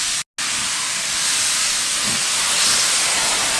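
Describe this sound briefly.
Steam locomotive rolling on the rails, a low rumble with scattered clicks and knocks.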